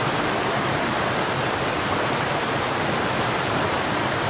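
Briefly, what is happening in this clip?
Steady, unbroken rush of a waterfall, water cascading down over rocks.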